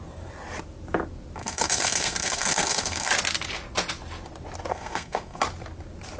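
The packaging of a Panini Mosaic football-card hanger box being torn open. A dense crackling tear lasts about two seconds, followed by a few sharp snaps.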